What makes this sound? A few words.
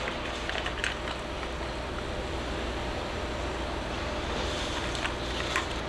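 ice in glass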